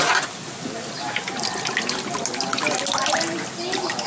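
Leftover soda dribbling and dripping from crushed aluminium drink cans into a steel bowl, with sharp metallic crinkles and clinks as the cans are squeezed and knocked together.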